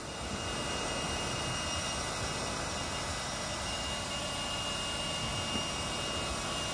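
Electric air pump running steadily, a continuous whirring rush with a faint high whine, as it inflates a chamber of an inflatable raft.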